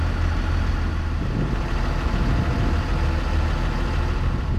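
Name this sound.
truck engine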